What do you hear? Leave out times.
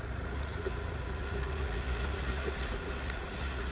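Motorcycle engine running steadily at low speed as the bike rolls along a dirt forest track, a low hum with a few faint ticks and rattles.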